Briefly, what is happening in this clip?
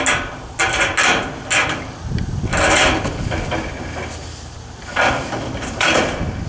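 Corrugated metal roofing panel being pushed along a steel frame rail: a string of irregular scrapes and knocks.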